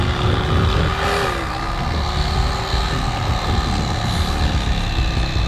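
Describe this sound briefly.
Corded electric fillet knife running steadily as its reciprocating blades saw through a crappie.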